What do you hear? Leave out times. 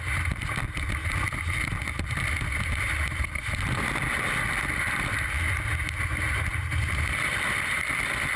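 Skis running through deep powder snow, heard from a camera mounted on the ski. A steady rush of snow and wind over a low rumble, dotted with small ticks as snow sprays against the camera.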